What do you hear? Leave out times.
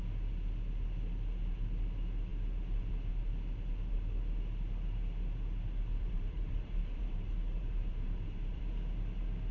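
Steady low rumble of a passenger train running along the track, heard from inside the carriage.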